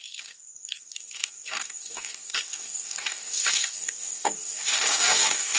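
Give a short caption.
Wet slaps, scrapes and small clicks of bare hands mixing and spreading cement mortar, dense after a quieter start.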